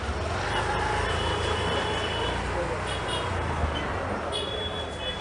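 Busy street ambience: motor scooters and motorbikes running past, a steady wash of traffic noise, and the chatter of passers-by.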